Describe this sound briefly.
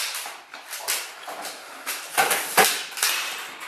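Irregular clattering, clicks and knocks from a silver metal carrying case and the gear in it being handled and opened, with rustling in between.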